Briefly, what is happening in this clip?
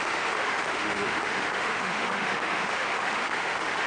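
Large audience applauding, dense steady clapping held throughout as a sustained welcoming ovation, with faint voices underneath.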